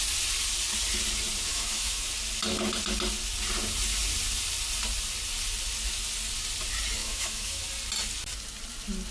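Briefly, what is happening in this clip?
Sem beans and potato pieces frying in oil in a kadhai. A wet paste poured onto the hot spices sets off a loud sizzle that slowly dies down while the mix is stirred.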